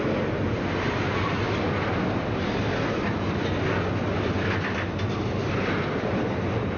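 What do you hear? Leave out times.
Freight train of tank wagons rolling past, its steel wheels clattering on the rails.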